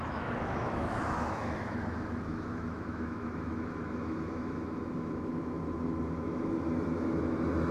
Lithuania, Siaudiniai, high voltage wires and traffic
crackling high voltage wires and traffic on the road